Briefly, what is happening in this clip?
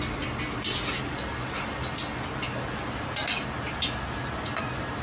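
Steel ladle scooping oil from a carbon-steel wok and pouring it into a steel bowl, with scattered metal clinks as the ladle knocks against wok and bowl, over a steady low kitchen rumble.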